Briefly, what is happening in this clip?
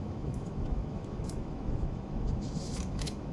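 Smartphone box and packaging being handled: scattered light clicks and rustles of cardboard and plastic.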